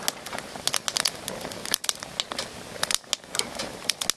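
Small campfire crackling: irregular sharp pops and snaps, some close together, others with short gaps between them.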